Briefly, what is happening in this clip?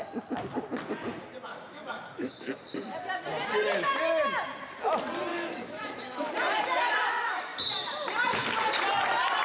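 Basketball game in a gymnasium.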